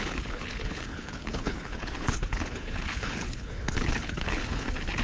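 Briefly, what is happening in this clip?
Full-suspension mountain bike (Norco Fluid on Maxxis Assegai tyres) riding fast down a dirt singletrack: tyres rolling and crunching over dirt and stones, wind buffeting the microphone, and frequent sharp knocks and rattles as the bike hits bumps.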